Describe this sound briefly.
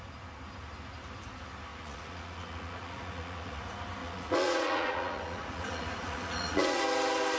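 Air horn of a Canadian National GE Evolution Series diesel locomotive sounding its grade-crossing signal.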